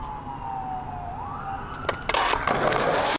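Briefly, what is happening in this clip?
Ambulance siren wailing.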